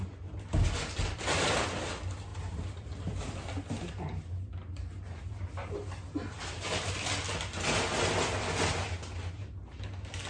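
Crumpled newspaper packing rustling in spells as items are dug out of a cardboard box, with one sharp knock about half a second in.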